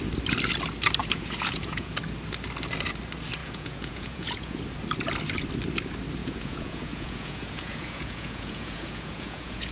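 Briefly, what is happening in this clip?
Lentils boiling in water in a clay pot over a wood fire: steady bubbling with scattered sharp pops and crackles.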